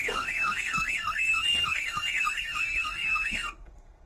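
Citroën Dispatch van's alarm siren sounding, set off by opening the armed van's rear doors. It is loud, a rapid up-and-down sweep at about four cycles a second with a steady high tone over it, and it cuts off suddenly near the end.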